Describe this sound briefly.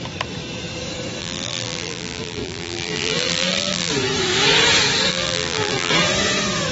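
FPV quadcopter's 2205 brushless motors and propellers whining.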